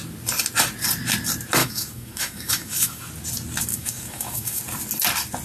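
Scissors snipping through plastic packaging: a scatter of faint, short snips and clicks, with a louder snip about two seconds in and another near the end.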